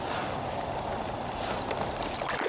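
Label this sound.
fish splash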